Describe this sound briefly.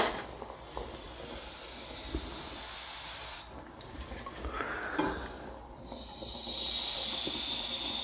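Can of compressed air sprayed in three hissing blasts.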